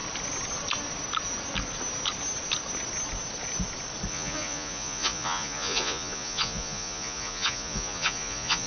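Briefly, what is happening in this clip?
Mouth sounds of eating grilled snails: sharp lip smacks and chewing clicks at irregular intervals. Behind them runs a steady high-pitched insect drone.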